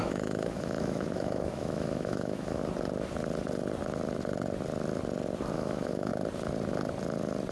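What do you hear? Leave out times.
Orange tabby kitten purring steadily up close, a continuous low, rapidly pulsing rumble.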